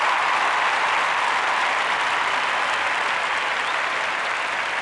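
Crowd applause, a dense even clapping that slowly gets quieter.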